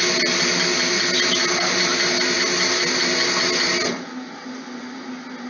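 Fuel injector tester running, pulsing an injector into its glass test tank with a rapid, even ticking over a steady hum; it cuts off suddenly about four seconds in.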